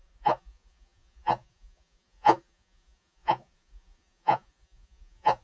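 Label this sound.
clock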